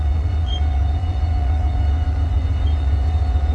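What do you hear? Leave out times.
Train running: a steady, loud low rumble with a faint steady hum above it and scattered short high chirps.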